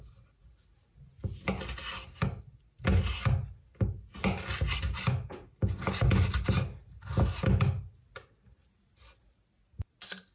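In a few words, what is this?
knife and spoon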